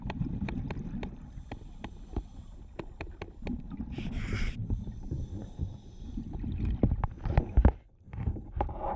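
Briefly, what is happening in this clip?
Scuba regulator breathing heard through an underwater camera housing.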